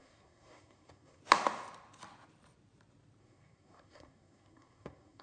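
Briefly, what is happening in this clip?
Chef's knife cutting through eggplant and knocking on a plastic cutting board: single cuts at uneven intervals.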